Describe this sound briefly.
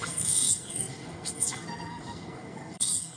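Baby long-tailed macaque crying in distress. It gives a run of shrill, very high-pitched calls.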